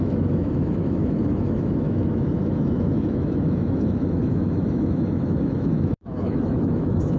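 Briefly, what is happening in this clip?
Steady cabin noise of an Airbus A320-family jet airliner in cruise, the engines and rushing airflow heard from inside the cabin.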